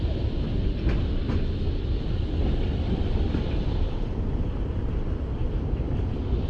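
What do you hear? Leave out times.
T8M-700IT articulated tram rolling along the rails with a steady low rumble. A faint whine rises and falls in pitch at times.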